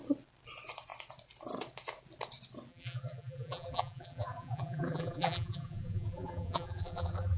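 Scratching and rustling of fur and bedding as hands play roughly with a tabby kitten, with scattered small clicks. From about two and a half seconds in, a steady low rumble builds up and holds.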